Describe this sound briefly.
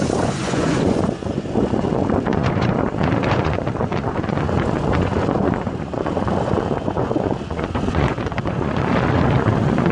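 Wind buffeting the phone's microphone while riding a motorised two-wheeler, with the engine and road noise underneath.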